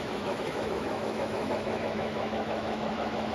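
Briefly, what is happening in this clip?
O scale model freight train rolling past close by: a steady rumble of its wheels on the track, with a low steady hum underneath.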